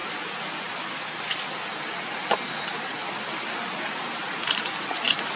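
Steady outdoor insect drone with a constant high-pitched whine, and a few short, faint squeaks scattered through it.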